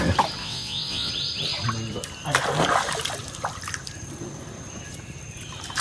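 Water splashing and trickling on a flooded river, with a quick run of high chirps about a second in.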